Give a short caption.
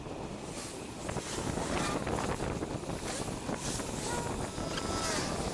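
Wind buffeting the microphone of a camera on a moving recumbent bicycle, with road noise and scattered sharp clicks and rattles.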